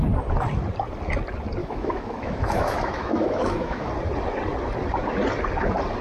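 Small sea waves lapping and sloshing against shoreline rocks: a steady watery wash with scattered small splashes and trickles.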